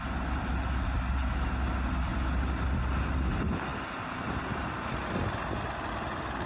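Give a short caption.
Heavy truck's diesel engine running under load as it tows a houseboat on a trailer up a boat ramp.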